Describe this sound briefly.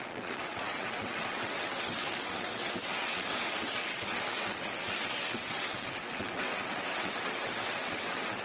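Heavy thunderstorm rain pouring down, a steady dense hiss with gusts of wind.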